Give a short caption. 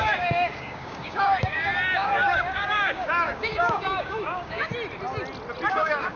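Shouted calls from players and coaches across a football pitch, coming and going throughout.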